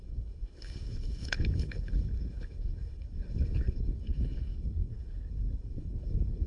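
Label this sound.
gunshot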